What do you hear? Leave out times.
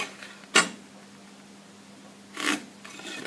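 Pencil scratching lines onto a pine strip along the blade of a try square, in several short, faint strokes.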